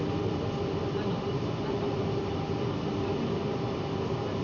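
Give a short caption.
Siemens/Matra VAL 208 rubber-tyred metro train running through a tunnel.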